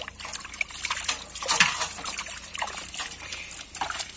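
Shallow water splashing and sloshing in irregular bursts as hands sort through live prawns and fish flipping about in a gathered fishing net.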